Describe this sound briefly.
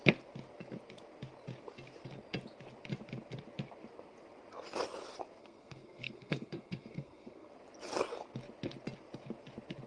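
Close-up eating by hand: moist chewing and mouth smacks, with fingers squishing ragi mudde (finger-millet ball) in soup and working it across a paper plate. Many short wet clicks and smacks, a few of them louder, over a faint steady hum.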